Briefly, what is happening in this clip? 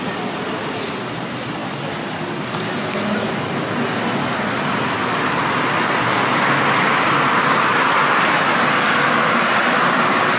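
City street traffic heard from several floors up: a steady wash of passing cars and buses, swelling several times as vehicles go by.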